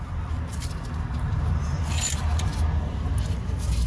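Screw-type brake caliper piston compression tool being wound by hand, with light metallic clicks and scraping as the piston is pushed back into the caliper, and a sharp click about two seconds in. A low steady rumble runs underneath.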